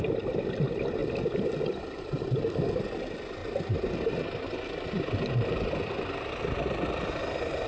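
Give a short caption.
Underwater sound through a camera housing.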